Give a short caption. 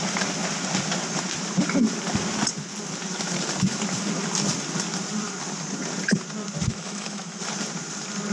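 Steady droning and buzzing of rainforest insects, with scattered snaps and rustles in the dry leaf litter as agile mangabeys move about on the forest floor, and a couple of short calls.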